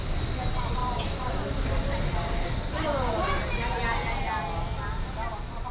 In the square of the temple, Market, traffic sound
12 August, 16:47